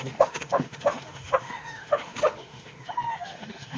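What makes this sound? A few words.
chicken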